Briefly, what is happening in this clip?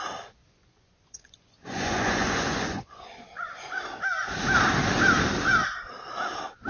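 A person blowing on a smouldering char-cloth ember in several long breaths with pauses between them, to coax it into flame. A bird calls repeatedly in quick short notes during the latter half.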